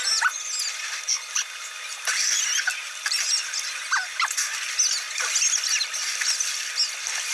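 Fast-forwarded room sound: a string of short, high-pitched chirps and squeaks gliding up and down, with a few sharp clicks.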